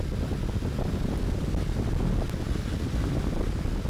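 Heavy wind rush on the microphone of a motorcycle at road speed, over a 2001 Yamaha FZ1's carbureted 1000 cc inline-four pulling through a throttle roll-on.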